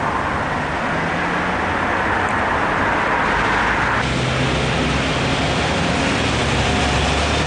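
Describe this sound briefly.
Road traffic with buses and cars running past, in three cut-together recordings.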